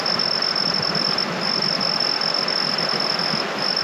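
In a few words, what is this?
cricket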